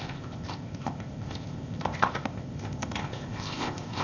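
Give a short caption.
Irregular small plastic clicks and taps from a toy train being pushed along a plastic track and toy-set pieces being handled, with some light rustling.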